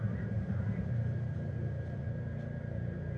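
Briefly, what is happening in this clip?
A loud, steady low rumble with a thin, constant high whine over it.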